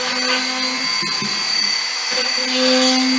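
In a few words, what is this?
rotary tool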